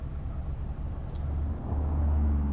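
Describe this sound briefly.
Road traffic: motor vehicles running past with a steady low engine rumble.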